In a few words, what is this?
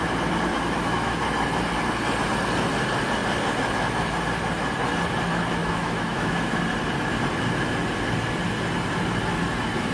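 diesel train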